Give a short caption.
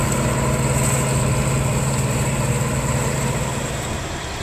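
Bizon Z056 combine harvester's SW-400 diesel engine running steadily.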